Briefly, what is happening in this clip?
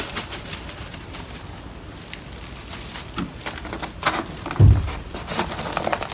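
Plastic wrap and plastic freezer bags crinkling and rustling as they are handled, with scattered light clicks and taps.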